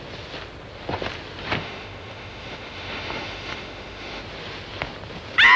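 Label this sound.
dog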